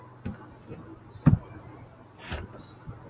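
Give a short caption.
Computer mouse clicks picked up by the recording microphone.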